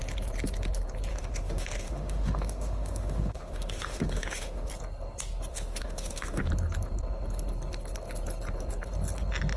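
A mame shiba (small Shiba Inu) puppy chewing and biting food close to the microphone: irregular crisp clicks and crunches of its jaws and teeth.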